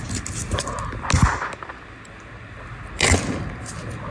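Small metal clicks and two sharp clacks as a screwdriver pries the cover plate off an air brake compressor's unloader and its spring pops out; the second clack, about three seconds in, is the louder.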